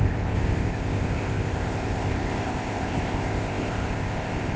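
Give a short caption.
Steady in-cabin drone of a 1979 Ford Granada 3.0 GL automatic cruising at speed: its 3.0-litre Essex V6 engine mixed with tyre and road noise, holding an even level throughout.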